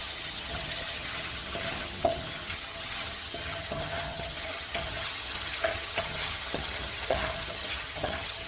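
Minced meat, rice and onion sizzling in a non-stick frying pan while a wooden spatula stirs and scrapes through it, with many small taps of the spatula on the pan.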